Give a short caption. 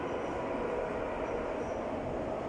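Ezh3RU1 metro car's traction motors and gearing whining as the train pulls away, heard inside the car.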